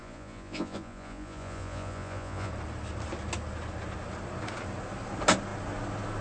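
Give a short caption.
Inside the cab of a 1979 Ford F-250 pulling away from a stop and driving on.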